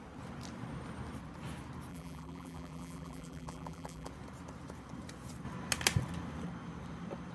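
A pen writing on paper: faint scratching over a steady room hiss. There is a short cluster of sharp clicks about six seconds in.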